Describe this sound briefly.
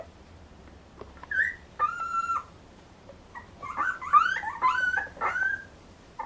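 Newborn Brittany puppies squeaking and whimpering in short, high calls, several in quick succession.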